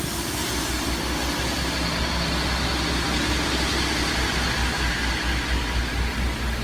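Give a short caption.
NSW TrainLink Xplorer diesel multiple unit departing.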